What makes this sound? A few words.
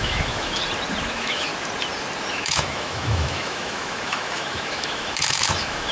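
camera shutter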